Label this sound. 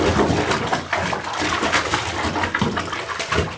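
water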